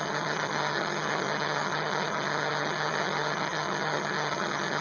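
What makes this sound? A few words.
machine hum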